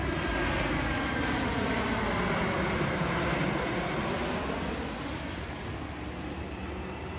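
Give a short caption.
Jet airliner passing low overhead on landing approach.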